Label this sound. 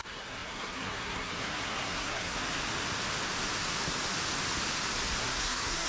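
ambient noise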